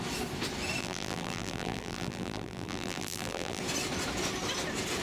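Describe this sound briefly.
Narrow-gauge sugar-cane railway train rolling along, heard from its open-air deck: a steady rumble of wheels on rails with irregular clicks and clatter from the track.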